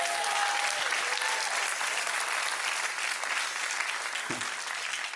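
Church congregation applauding in response to the sermon's climax, the clapping slowly fading toward the end.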